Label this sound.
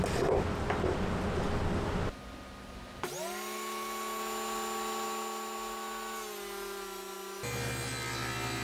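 table saw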